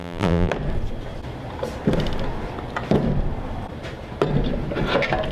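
Handling noise at a workbench: half a dozen scattered knocks and clunks as boxes and an LED light bar are set down and moved about.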